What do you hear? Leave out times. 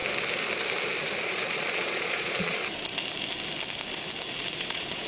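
Bacon sizzling in a frying pan over a camping stove, a steady, dense frying noise with the stove burner running under it. The sound shifts in tone a few times.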